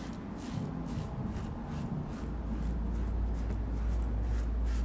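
Supply SE single-edge safety razor scraping through lathered beard stubble in a rapid run of short strokes.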